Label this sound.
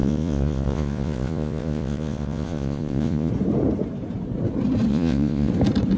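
bamboo train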